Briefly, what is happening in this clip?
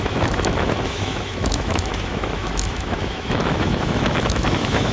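Steady loud wind rush on a bicycle-mounted action camera's microphone at racing speed, with a few short clicks scattered through it.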